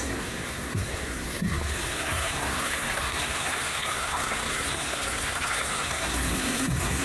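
Small rocky forest stream running and trickling over stones in a steady rush, with a couple of soft low thumps about a half and one and a half seconds in.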